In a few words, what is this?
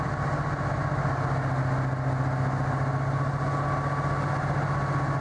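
diesel locomotive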